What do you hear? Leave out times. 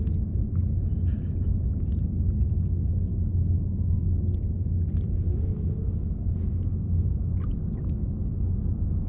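Steady low rumble of wind buffeting the microphone, with scattered faint ticks and small splashes of water.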